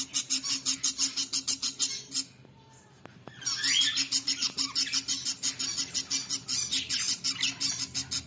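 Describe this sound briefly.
Budgerigars in a nest box calling: a fast, steady run of high-pitched repeated chirps, typical of chicks begging while being fed, with short rising squawks mixed in and a steady low hum underneath.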